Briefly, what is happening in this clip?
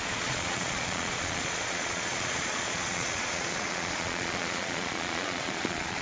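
Waterfall pouring down a rock face: a steady rush of falling water.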